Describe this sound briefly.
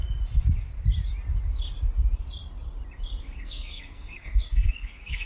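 Small birds chirping and singing in quick, short notes throughout, over irregular low rumbles.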